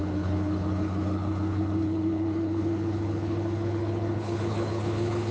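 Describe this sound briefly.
Rotax 915iS four-cylinder turbocharged engine of an AutoGyro MTOsport gyroplane running steadily and spinning its pusher propeller.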